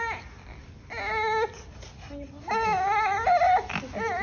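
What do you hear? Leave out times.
A five-month-old baby crying.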